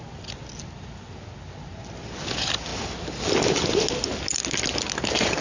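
Dry forest leaf litter rustling and crunching, with several sharp crackles, starting about two and a half seconds in after a quiet opening.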